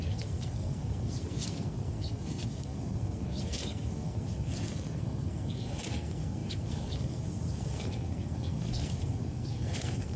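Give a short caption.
Wind buffeting the microphone in a steady low rumble, with many short, sharp high ticks or chirps scattered through it.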